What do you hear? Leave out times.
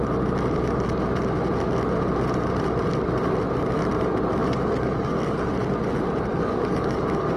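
Roland Aircraft Z602 ultralight's engine and propeller droning steadily in cruise flight, heard inside the cockpit.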